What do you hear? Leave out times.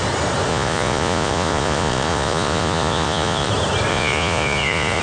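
Steady rush of a waterfall, with short bird chirps scattered over it throughout.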